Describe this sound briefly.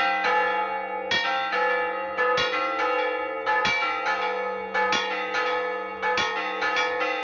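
Bronze church bells rung in a rapid, rhythmic repique, their clappers pulled by ropes. Several bells of different pitch sound over one another, and their ringing carries on between strikes.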